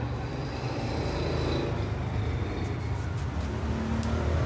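A steady low rumble with a faint noisy haze over it and a few light clicks.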